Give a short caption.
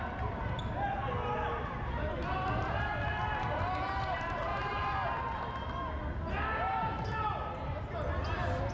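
Dodgeball players shouting and calling to one another, their voices overlapping.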